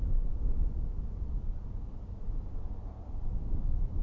I waited for quite a long time for the 3.30 from Romney to pull into view; I wanted to record its lonesome whistle ringing out against the bleak and treeless sky. But the train never came. Instead I found myself leaning on the station fence and listening to the dull drone of the power station, the shifting wind, the emptiness and the quiet. The occasional seagull chips in but the main sounds here are of the wind whipping about. Dungeness reminds me of the Wild West somehow. And standing at the station listening intently to the quiet sounds, I felt like I was in that amazing movie - Once upon a Time in the West. Mark and I kept singing the harmonica refrain from that film to each other as we traipsed back, no train to be found.